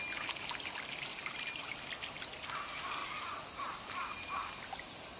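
Steady high hiss of water running and trickling in a penguin pool, with small splashes from swimming Humboldt penguins and a few short, faint, high chirps.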